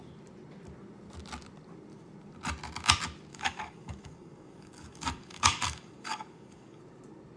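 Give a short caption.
Chef's knife cutting through a peeled pineapple and knocking on the cutting board, in about six short runs of crisp cuts with quiet pauses between them.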